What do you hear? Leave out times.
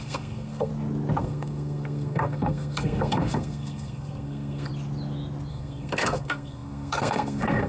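A hammer tapping a pry bar against the rear axle hardware to work a part loose. It comes as irregular bunches of sharp metal knocks and clinks with quieter pauses between.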